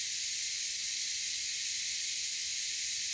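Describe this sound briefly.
Cicadas in chorus.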